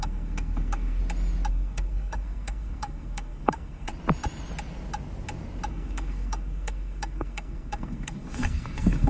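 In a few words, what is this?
turn signal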